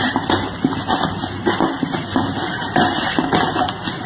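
Mashed potato cutlet mixture being kneaded and squeezed by hand in a stainless steel bowl, with irregular taps and knocks against the metal about twice a second over a soft squishing hiss.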